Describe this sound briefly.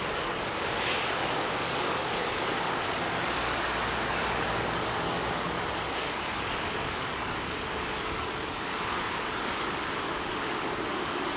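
Jet airliner engines at takeoff power.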